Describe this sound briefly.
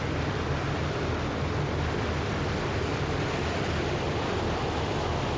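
Continuous rushing of floodwater, an even noise like surf that holds the same level throughout.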